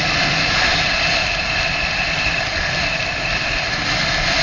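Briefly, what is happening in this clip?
Steady rush of wind over the microphone of a camera on a paraglider in flight.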